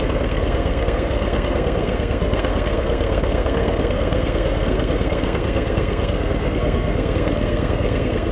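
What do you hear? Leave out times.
John Deere 720 two-cylinder tractor engine running steadily while the tractor is driven, with a rapid, even exhaust beat.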